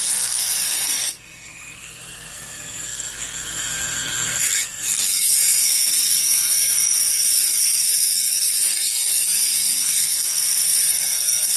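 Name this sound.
rotary tool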